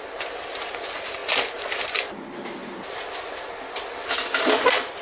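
Handling noises: a few sharp clicks and short rustles as small drill-motor parts and multimeter test leads are picked up and set down, the loudest near the end.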